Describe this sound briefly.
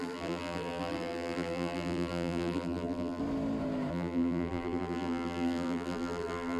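Sportsman late model race car's V8 engine at racing speed, heard from inside the cockpit.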